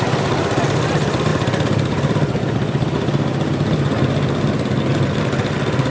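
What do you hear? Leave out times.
Several quarter midget race cars' small single-cylinder engines running together in a steady, even drone as the pack pulls away at low speed.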